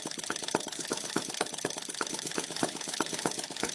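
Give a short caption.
Maier single-cylinder butane model gas engine running, a rapid, even clatter of strokes and mechanism clicks that goes on without a break.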